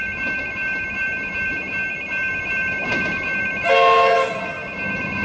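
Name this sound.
crossing bell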